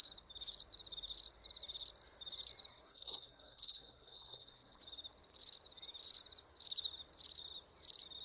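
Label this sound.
cricket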